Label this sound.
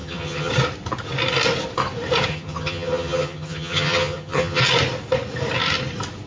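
cake scraper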